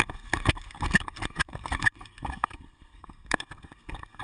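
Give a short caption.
A GoPro HERO2 in a harness mount on a running dog's back, rattling and clattering with every stride because the mount's screw is loose.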